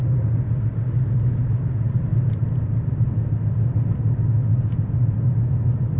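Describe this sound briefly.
Steady low rumble of a car driving along a road, engine and tyre noise heard from inside the cabin, with a few faint light ticks.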